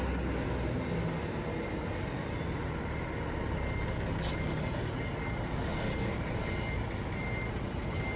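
Intercity coach bus engine running as the bus manoeuvres, with its reversing alarm beeping in an even repeating pattern from about three and a half seconds in.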